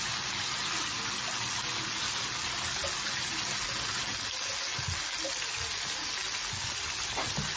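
Hot sunflower oil sizzling steadily around a whole flour-coated chicken deep-frying in a frying pan, with a few faint pops.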